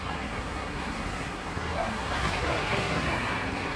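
Road traffic at a city junction: cars passing with a steady rumble. One vehicle gets louder as it goes by about two to three seconds in, and faint voices of people nearby sit under it.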